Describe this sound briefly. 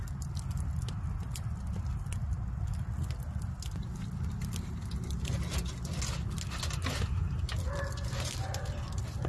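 Knife cutting an onion and potato on a folding camp table, with small clicks and snaps over a campfire's crackle.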